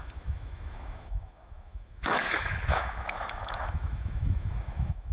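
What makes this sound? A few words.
revolver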